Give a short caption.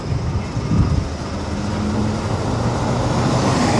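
Railroad tank cars rolling slowly over jointed rail: a steady rumble of wheels and trucks.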